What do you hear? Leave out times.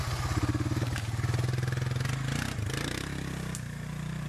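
ATV (four-wheeler) engine running as the machine is ridden over rough ground and through brush.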